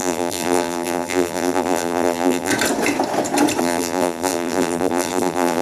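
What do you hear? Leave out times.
Beko WMB81445L front-loading washing machine in its main wash, the drum turning and tumbling a load of wet laundry: a steady patter of clothes lifting and dropping through the water.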